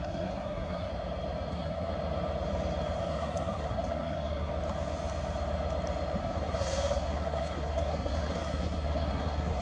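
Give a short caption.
Class 67 diesel-electric locomotive, a two-stroke V12, drawing into a station, its engine drone growing steadily louder as it approaches and passes.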